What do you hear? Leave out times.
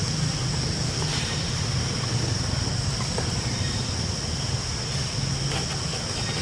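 Insects droning steadily in one continuous high-pitched tone, over a low, steady background rumble.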